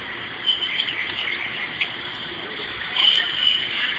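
Background noise with an insect's high, steady trill, heard briefly just under a second in and again, louder, a little past three seconds in.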